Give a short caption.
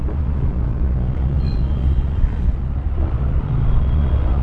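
Engine and road noise of a moving bus heard from inside its cabin.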